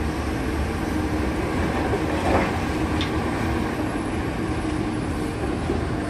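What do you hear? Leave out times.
Demolition machine working on a concrete building: a steady rumble from its engine and hydraulics, with creaks and irregular knocks of breaking concrete.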